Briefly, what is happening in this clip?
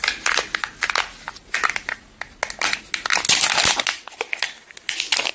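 Foil and plastic-film wrapping of a Kinder Joy egg being torn and peeled off, crinkling.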